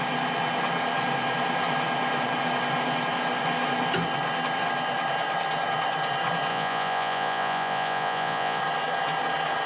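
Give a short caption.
Metal lathe turning at about 330 rpm while a high-speed steel tool takes a roughing cut, 20 thou a pass at 6 thou feed: a steady mechanical running sound with gear whine, broken by a few light ticks.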